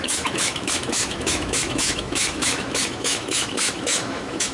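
Tattered Angels Glimmer Mist pump-spray bottle pumped over and over, each pump a short hiss of fine mist, about four sprays a second.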